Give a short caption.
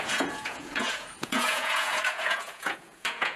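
Steel firing shovel scraping into lumps of coal and clanking, in a run of rough scrapes with a few sharp knocks, as coal is shovelled into a steam locomotive's firebox.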